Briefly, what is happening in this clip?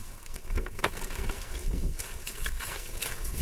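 Wind rumbling on the microphone in heavy rain, with many irregular sharp taps throughout.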